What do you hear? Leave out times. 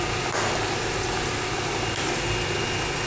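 Gas stove burner and a pot of chicken soup simmering on it make a steady low rumble.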